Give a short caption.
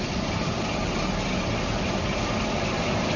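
Toilet paper and kitchen towel rewinding machine running: a steady mechanical hum with a fast, even clatter.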